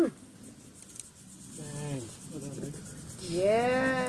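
Wordless human vocal calls: a loud short holler at the start, two quieter calls around two seconds in, and a drawn-out rising-and-falling call near the end.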